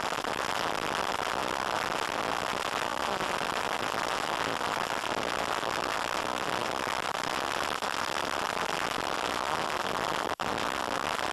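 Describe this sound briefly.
Dirt bike engine running under way, picked up by a bike-mounted camera's microphone as a steady, harsh, crackling noise with no clear pitch, mixed with wind.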